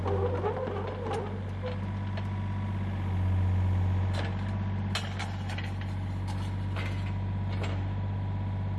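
Yanmar mini excavator's diesel engine running steadily, swelling louder for about a second near the middle, with scattered sharp clanks as the arm and grapple work.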